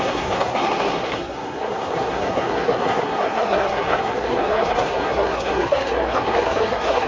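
Big Thunder Mountain Railroad mine-train roller coaster running along its track in a tunnel, its cars and wheels rattling and clattering steadily.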